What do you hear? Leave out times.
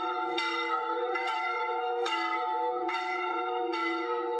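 Church bells ringing steadily.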